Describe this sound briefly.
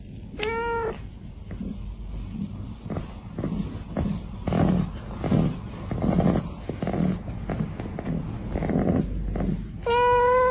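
A kitten meowing.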